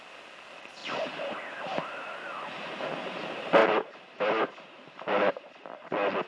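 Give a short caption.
A hi-fi stereo's long-wave AM radio hisses with static.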